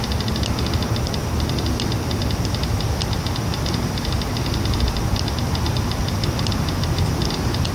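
Rapid, even, high-pitched ticking, with a louder click about every second or so, over a low rumble.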